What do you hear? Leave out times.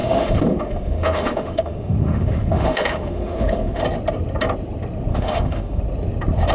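Steady rushing of wind and sea on a sailing yacht's foredeck, with irregular clicks and knocks from the rigging and headsail hardware while the headsail is being brought down off its roller-furler foil.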